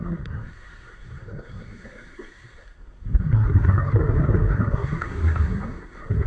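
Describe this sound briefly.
Scuba diver breathing through a regulator underwater.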